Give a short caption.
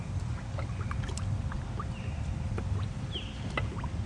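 Steady low rumble of wind and water around a small boat on a lake, with scattered light clicks and knocks from handling a caught bass on the deck.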